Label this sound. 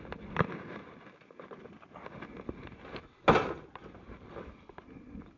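impacts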